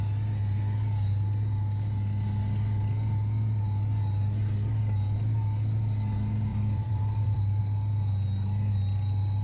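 Off-road vehicle's engine running steadily at cruising revs in fifth gear, heard from inside the cab as a loud, even drone with a thin steady whine above it.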